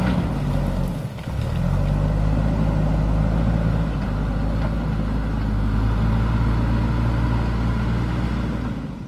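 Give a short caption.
JCB backhoe loader's diesel engine working under load as the front bucket pushes spoil along the road.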